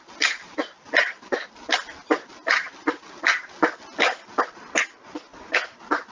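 A person doing jumping jacks: short, sharp rhythmic sounds, about three a second, picked up by a video-call microphone.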